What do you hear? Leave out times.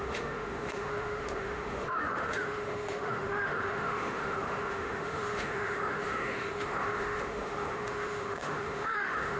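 Many birds calling at once, short overlapping calls with no pause, with a few sharp clicks and a steady low hum underneath.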